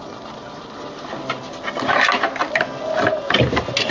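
Handling knocks and light rattles as the opened reel-to-reel tape recorder, its metal deck plate in a plastic case, is turned over and set down. The sharpest knocks come about two seconds in, after a quiet first second and a half, followed by a few smaller clicks.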